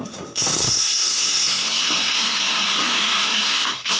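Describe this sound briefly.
Pressure cooker whistle venting: a soft sputtering.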